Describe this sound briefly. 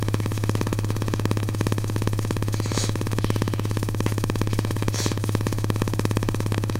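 Makeup sponge patting liquid foundation onto the face: a few faint soft dabs and rustles over a steady low hum.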